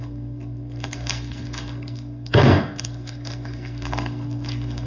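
Trading-card pack wrapper crinkling as it is cut open with scissors and the cards are pulled out, with one louder crinkle about two and a half seconds in. A steady low hum runs underneath.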